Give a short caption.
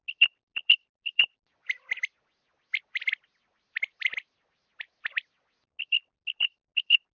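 Common quail calling over and over.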